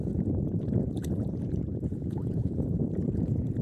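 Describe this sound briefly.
Wind rushing over the microphone, with choppy water lapping against a small boat.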